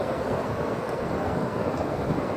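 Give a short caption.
Ocean surf rushing steadily onto the beach, with wind buffeting the microphone.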